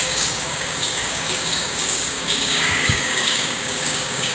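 A steady rushing hiss, with a single soft thump about three seconds in.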